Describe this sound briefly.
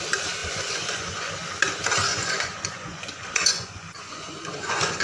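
Metal spoon stirring and scraping mutton with ground coconut masala paste in a pressure cooker pot, over the sizzle of the meat frying, with scattered clinks of the spoon against the pot.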